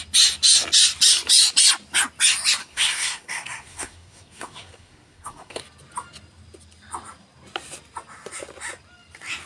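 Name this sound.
coucal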